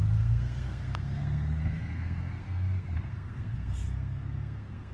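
Honda Gold Wing flat-six motorcycle engine pulling away under light throttle, its drone fading steadily as the bike moves off, with a short click about half a second in.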